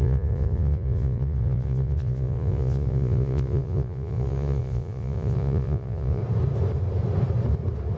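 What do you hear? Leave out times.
Tram running along its rails, heard from on board: a steady low rumble of wheels and running gear.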